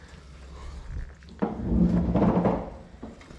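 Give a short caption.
Flatbed storage cart rolling on a concrete floor under a load.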